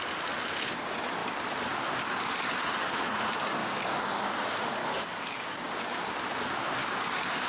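Road traffic: several cars pass one after another on a busy two-lane road, their tyre and engine noise swelling and fading.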